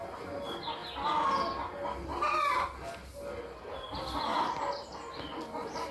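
Several short farm-animal calls, the loudest about two seconds in.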